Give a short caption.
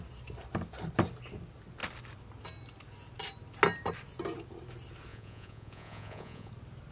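A large kitchen knife cutting into a raw pork leg on a wooden chopping board, with irregular sharp knocks as the blade strikes the board. Water splashes at times as vegetables are washed in a plastic bowl.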